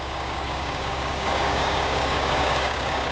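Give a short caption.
Diesel railcar engines idling, a steady rumble with a faint hum, heard close beside the train.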